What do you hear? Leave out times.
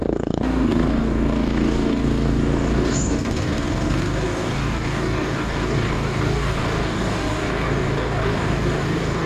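Gravely Pro-QXT walk-behind tractor running steadily under load, its front brush-cutting deck chopping through tall weeds and brush.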